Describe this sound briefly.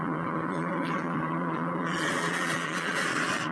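Bristle paintbrush scrubbing oil paint onto a canvas.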